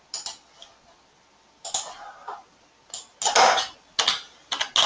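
Keystrokes on a computer keyboard: a handful of separate taps with pauses between them, the loudest about three and a half seconds in and again near five seconds.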